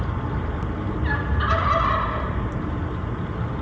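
A wild turkey calls once, starting about a second in and lasting about a second and a half, over a low steady background rumble.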